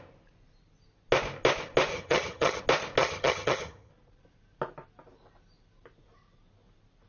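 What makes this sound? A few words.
hammer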